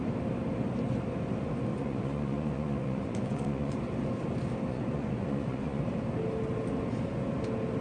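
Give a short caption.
Steady hum with a faint held tone inside the cabin of an N700-series Shinkansen standing at the platform.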